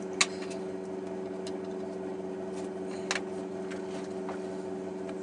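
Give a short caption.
A steady hum runs throughout, with scattered sharp metallic clicks and clinks from hand tools and bolts as a rack is bolted down; the audio is sped up.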